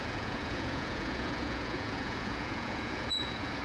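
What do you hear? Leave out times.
Freight train wagons rolling past close by: a steady rumble of steel wheels on rail.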